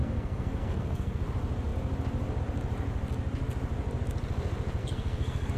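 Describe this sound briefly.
Motor scooter engine idling steadily, a loud, even low running with no revving.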